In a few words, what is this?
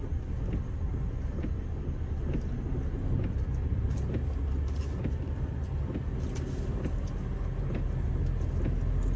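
truck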